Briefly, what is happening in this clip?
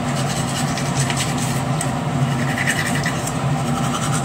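Manual toothbrush scrubbing teeth with toothpaste: quick, scratchy brushing strokes close to the microphone, over a low steady hum.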